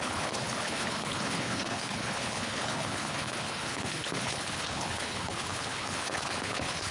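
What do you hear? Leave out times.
Rain falling steadily, with frequent sharp, irregular ticks of single drops striking.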